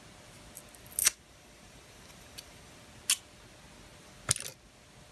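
Three sharp clicks from small tools and parts being handled on a workbench, about a second or two apart. The last click is followed by a brief rattle.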